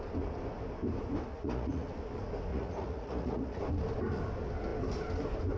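Inside a converted former Tokyu electric train car running at speed on the Iga Railway line: a steady rumble of wheels on rails with irregular clacks over rail joints.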